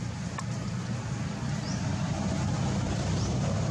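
Steady low hum of a motor engine running, growing slightly louder toward the end, with one sharp click about half a second in and two faint short high chirps.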